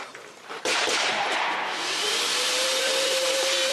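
Two sharp knocks about a second in, then a loud, steady rushing of air from a blower, with a steady motor whine setting in about halfway through.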